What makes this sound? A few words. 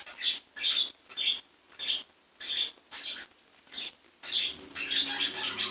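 budgerigar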